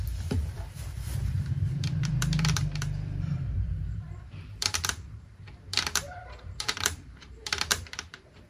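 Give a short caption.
Long painted fingernails tapping and clicking on a hard tabletop in quick, irregular taps.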